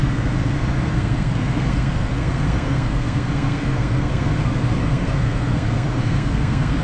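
Steady low rumble of flight-deck noise in a Boeing 787 Dreamliner on short final approach: airflow over the nose and engine noise, even and unchanging.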